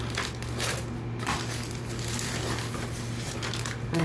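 Plastic bag being handled, rustling and crinkling with a sharper crackle about one and a half seconds in, over a steady low hum.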